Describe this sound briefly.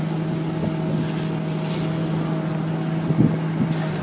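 Boom lift running with a steady low hum.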